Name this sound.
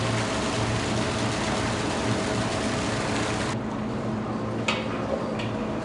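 pouring water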